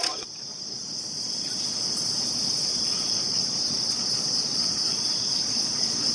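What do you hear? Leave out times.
Steady high-pitched chorus of insects from the surrounding forest.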